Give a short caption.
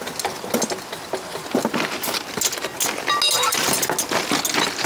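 Irregular sharp metallic clinks and clanks, some ringing briefly, as a metal clamp fixture is fitted and adjusted on the rail ends before a thermite weld.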